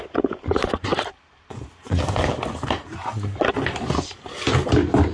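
Handling noise: irregular knocks and rustling, with crinkling of plastic bags, as a phone is fumbled close to the microphone.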